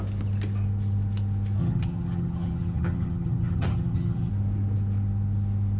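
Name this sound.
kitchen machinery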